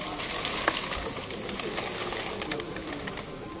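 Low indoor room ambience: a steady hiss with faint background murmur and a few light clicks.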